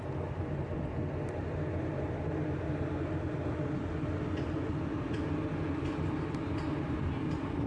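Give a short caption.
Wind buffeting the microphone over water and boat noise.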